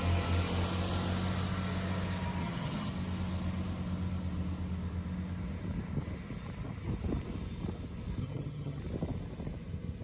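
GWR Class 165 diesel multiple unit pulling away, its underfloor diesel engines giving a steady pulsing drone that cuts out about halfway through as it draws off. Irregular low rumbles and knocks follow.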